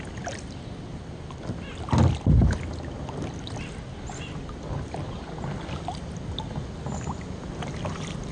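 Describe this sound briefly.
Kayak paddling on a calm river: small splashes and drips from the paddle and water against the hull.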